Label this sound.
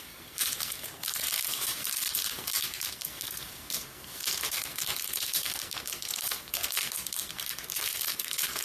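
plastic bag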